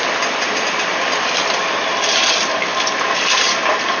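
Soaked basmati rice tipped from a steel bowl into a pot of boiling water: a steady hiss of the boiling water, with the grains splashing in as a few short rushes from about two seconds in.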